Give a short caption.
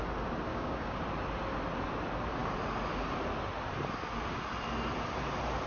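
Steady roar of a Boeing 787-9's Rolls-Royce Trent 1000 jet engines as the airliner climbs overhead, a deep rumble with a broad rushing noise above it.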